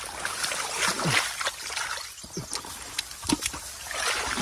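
Hands splashing and sloshing through shallow muddy water, feeling along the mud for fish. It is an irregular run of wet splashes with a few short, falling plops.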